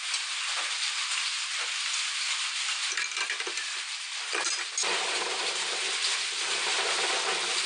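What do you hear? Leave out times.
Small metal parts clicking and clinking now and then as a washer, nut and steel blade are fitted by hand onto a gearbox shaft, over a steady hiss.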